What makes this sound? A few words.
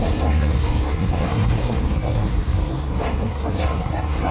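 bus engine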